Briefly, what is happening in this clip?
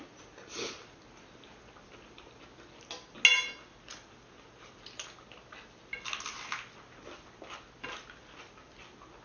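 Close-miked eating: biting and chewing sub sandwiches, with scattered clicks of a fork against a plate.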